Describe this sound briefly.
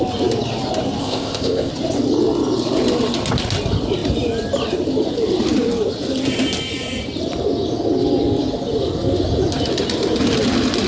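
Domestic pigeons cooing: a continuous low, warbling coo, with a few faint clicks.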